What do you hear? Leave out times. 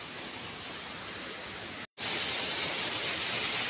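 Falling water of a waterfall and rocky stream.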